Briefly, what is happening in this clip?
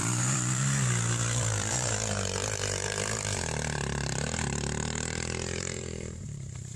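Dirt bike engine revving up and down hard under load on a steep, soft sand hill climb.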